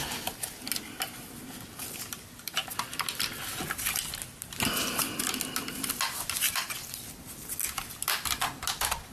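Hard plastic parts of a large transforming robot figure clicking and scraping as they are handled and the side flaps are pushed into place: a quick run of small, irregular clicks.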